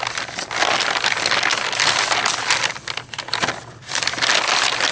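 Paper rustling and crinkling in two stretches of irregular crackle, with a short lull in the middle.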